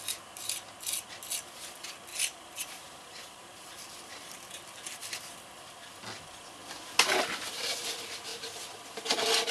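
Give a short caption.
A small metal blade scraping and smoothing the concrete patching on a concrete statue's leg in short, quick strokes.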